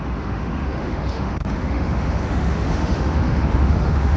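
Honda Rebel 500's parallel-twin engine idling steadily through an aftermarket slip-on muffler, a low even exhaust note.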